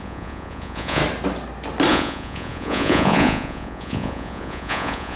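Cardboard shipping box being opened: a box cutter slits the packing tape, the cardboard flaps are folded back and bubble-wrapped items are handled, in about five short scraping and rustling bursts.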